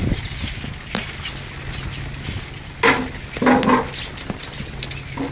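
Handling noise from a handheld camera: scattered sharp clicks and a few short scuffs over a faint steady low hum.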